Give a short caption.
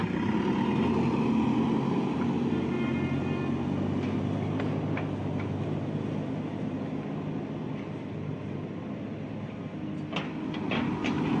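JCB 3DX backhoe loader's diesel engine running steadily at work.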